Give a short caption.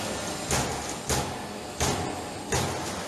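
Trumpf TruMatic 200 Rotation CNC punch press punching sheet metal.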